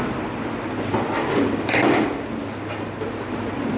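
A single sharp knock about two seconds in, like something hard set down or struck on the wooden workbench, over a steady low hum and faint handling noise.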